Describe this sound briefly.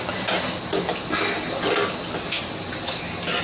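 Plastic spatula stirring chicken in a milky sauce in a nonstick frying pan: irregular clicks and scrapes against the pan over a steady hiss.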